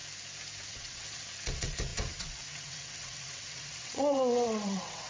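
A cluster of quick knocks or clatters about one and a half seconds in, over a steady low hum and hiss in a kitchen. Near the end a woman lets out a long, falling 'oh'.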